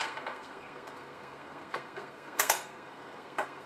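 Plastic and metal strap clips clicking and clacking as a carry strap is hooked onto a roaming photo booth's round frame. A few sharp clicks come scattered through, the loudest a quick double click about two and a half seconds in, then two more near the end.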